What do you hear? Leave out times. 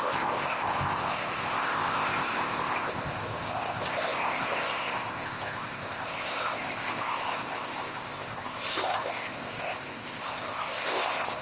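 Small waves lapping on a sandy beach in calm shallow water, faint and steady.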